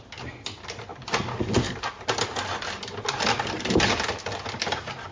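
Metal measuring cup clinking and scraping against a glass jar as sugar is scooped out: a run of irregular clicks and rattles, with a sharper knock about three and a half seconds in.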